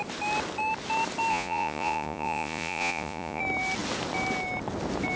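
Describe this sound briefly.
Paragliding variometer beeping its climb tone.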